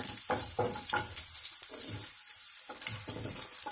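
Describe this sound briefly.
Hot oil sizzling in a kadai as a tempering of chana dal, mustard seeds, cumin and a dried red chilli fries and is stirred with a spoon. A steady hiss runs under many short, sharp clicks and taps.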